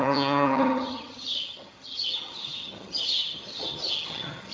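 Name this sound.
cow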